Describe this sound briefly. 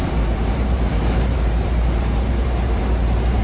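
Steady low rumble of engine and road noise inside the cab of a truck cruising on a highway.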